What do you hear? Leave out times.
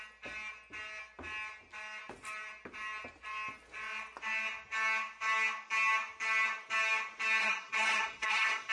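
Fire alarm horns on a Simplex 4002 system sounding in march time.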